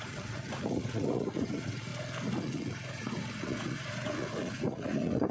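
Motorcycle engine running steadily on the move, with wind noise rushing over the microphone.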